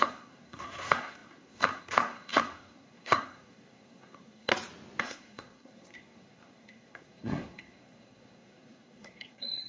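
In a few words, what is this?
kitchen utensil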